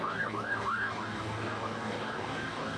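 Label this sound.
siren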